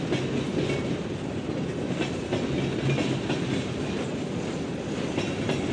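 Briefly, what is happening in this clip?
Freight train of boxcars rolling past close by: a steady rumble of steel wheels on rail with many sharp clicks and rattles.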